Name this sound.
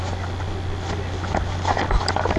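room tone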